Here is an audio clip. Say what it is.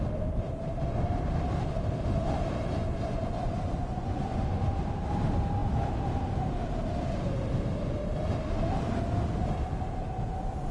Sandstorm Looping
sandstorm, wind